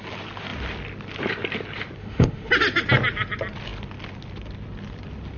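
Black plastic courier bag crinkling and rustling as it is handled, with a sharp click about two seconds in and a loud burst of rapid crackling just after, then quieter rustling.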